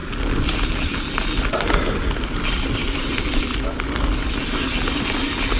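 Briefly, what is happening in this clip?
Canyon Strive enduro mountain bike rolling fast down a dirt and gravel trail: steady tyre noise over the ground with wind rumbling on the camera microphone.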